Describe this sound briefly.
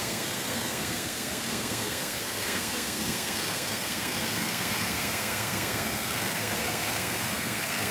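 Tamanawas Falls, a tall waterfall, heard from right behind its falling curtain of water: a loud, steady rush of water pouring onto the rocks, with no change throughout.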